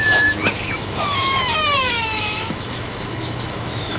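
An arched wooden door on iron strap hinges creaking open: a couple of clicks, then one long creak sinking slightly in pitch over about a second and a half. Faint bird chirps run behind it.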